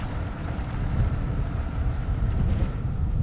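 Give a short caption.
Wind rushing over the microphone with a steady low rumble of tyres on the road, heard from a camera on a bass boat being towed on its trailer behind a pickup truck.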